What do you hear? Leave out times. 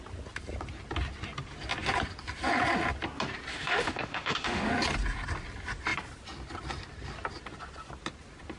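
Braided USB cable being worked by hand behind plastic dash panels.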